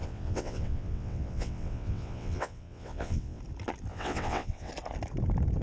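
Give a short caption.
Irregular crunching and knocking from handling noise close to a body-worn microphone and steps on gravel, over a low, uneven wind rumble.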